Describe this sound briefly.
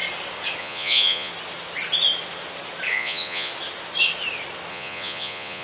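Several songbirds singing and calling, a scatter of short high chirps and whistles.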